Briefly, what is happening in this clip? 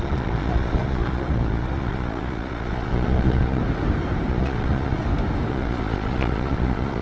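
JCB backhoe loader's diesel engine running steadily as the machine works the runway surface with its front bucket, a low, even rumble.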